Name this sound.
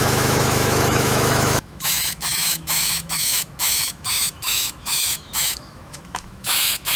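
spray paint can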